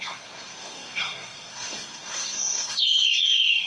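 Macaque's high-pitched squealing calls: two short falling chirps in the first second or so, then a loud run of falling squeals over the last second and a half.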